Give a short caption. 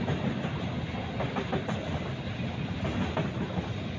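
Diesel-hauled container freight train.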